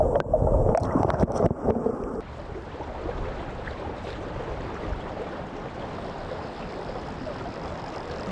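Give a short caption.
Trout creek water flowing in a steady, even rush.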